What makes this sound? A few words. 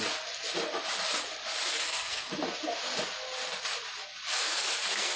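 plastic bag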